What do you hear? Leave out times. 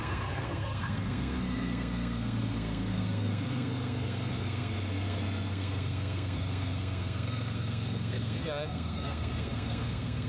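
A BMW engine that has stood unused for about eight years being started again.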